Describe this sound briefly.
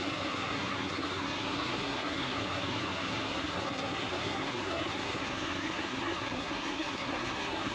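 Alvis Stalwart Mk2's turbo diesel engine running steadily close to the microphone while its Hiab hydraulic crane lifts a load.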